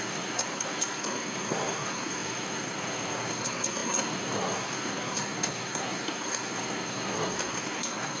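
Metal spoon lightly clinking against a ceramic bowl in short, irregular ticks as a hot coconut-milk dessert is stirred to cool it. A soft low sound comes back about every three seconds.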